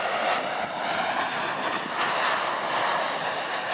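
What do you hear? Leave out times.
Boeing 737-400's CFM56-3 turbofan engines at approach power as the airliner flies past low on final before landing.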